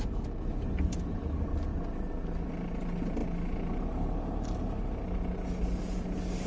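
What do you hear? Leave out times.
Car driving slowly in city traffic, heard from inside the cabin.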